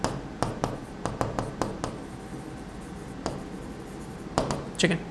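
Chalk writing on a blackboard: a quick run of sharp taps and strokes, then quieter, with a single tap a little later.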